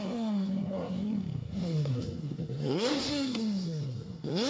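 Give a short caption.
Several sport motorcycles with aftermarket exhausts revved hard while standing, one after another, beginning with a Kawasaki ZX-14's inline-four through a Brock's Performance exhaust. Quick rising and falling rev blips.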